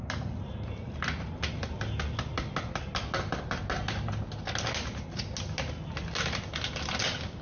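Plastic soup-mix packet crinkling and being tapped and shaken as the last of the powder is knocked into a saucepan, in quick irregular crackles that get denser and louder in the second half.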